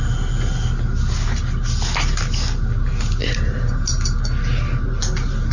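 Steady low room hum with a few faint, short clicks scattered through it.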